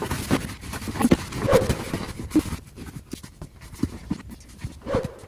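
Heavy canvas bedroll being rolled up and strapped by hand: the canvas rustles and rubs, and there is a scatter of small clicks, with one sharp knock about a second in.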